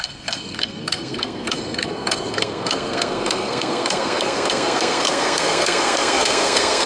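Steady clock-like ticking, about three ticks a second, under a rising swell of noise that grows steadily louder.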